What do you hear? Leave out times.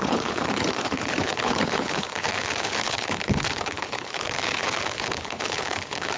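Steady rain pattering on a tarp and tent, with water running and dripping off the tarp's edge.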